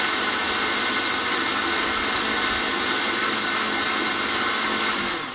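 Countertop blender running steadily at speed, blending water, chopped apple and shake powder. The motor is switched off near the end and spins down.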